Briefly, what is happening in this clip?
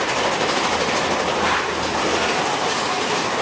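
Mine-train roller coaster cars running along the track, a steady clatter of wheels and cars that holds at one level throughout.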